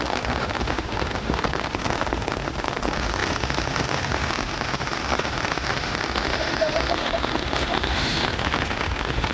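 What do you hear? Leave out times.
Steady rain pattering: a dense, even patter of drops that keeps up without a break.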